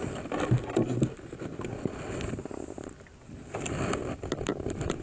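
Irregular knocks and sharp clicks of things being handled aboard a small fishing boat, over a faint background hiss. The loudest knock comes about half a second in, and a quick run of clicks near the end.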